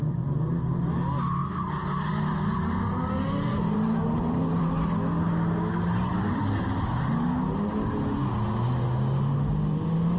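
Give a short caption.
Drift cars sliding sideways around the track, engines revving up and down again and again while the tyres skid and spin in smoke.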